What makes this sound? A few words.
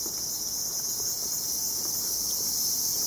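insects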